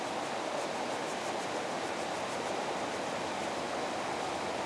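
Steady rush of river water flowing over shallow rapids, an even noise with no change.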